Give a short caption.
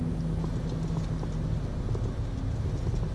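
Semi-truck's diesel engine running steadily at low speed, heard from inside the cab: a low rumble with a steady hum, and faint light rattles.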